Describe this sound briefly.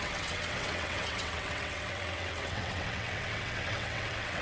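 John Deere 110 TLB's diesel engine running steadily under load while the tractor drags a three-point-hitch cultivator through the soil.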